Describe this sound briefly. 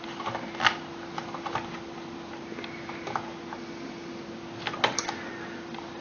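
Scattered clicks of computer keys being tapped.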